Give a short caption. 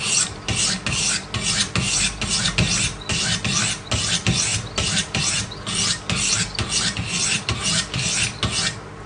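Wicked Edge guided-sharpener 200-grit diamond stones rasping along the clamped blade of a Hogue EX-03 knife.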